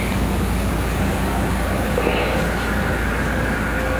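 A steady, unbroken grinding noise of unknown origin in a house room, with faint thin whines over it that change about halfway through.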